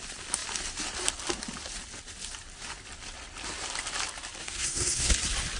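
Bubble wrap and plastic packaging crinkling and rustling as it is pulled off a mug, with a single dull thump about four and a half seconds in.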